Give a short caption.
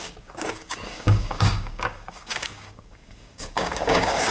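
Rustling of a delivery bag and the clatter of plastic, film-sealed meal trays being lifted out and set down on a countertop, in irregular bursts with occasional thunks.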